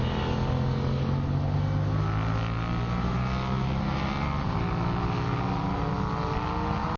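Sport motorcycle engines running hard at high revs on a race track, their pitch climbing steadily as the bikes accelerate. The sound cuts off abruptly near the end.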